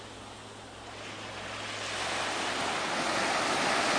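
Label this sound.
sea waves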